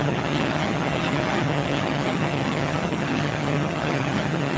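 Automatic carton-box stitching (stapling) machine running, a steady loud mechanical clatter with a faint regular ticking of about three a second.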